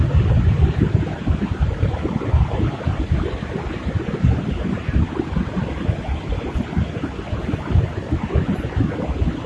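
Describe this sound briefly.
Gusty wind buffeting the microphone over the steady rush of a shallow river running over riffles.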